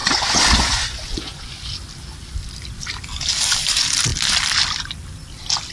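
Wet cast net dragged through shallow water and over soft mud, sloshing and squelching, with bare feet squelching in the mud. The sound comes in two stretches, the first near the start and a louder one from about three and a half seconds in.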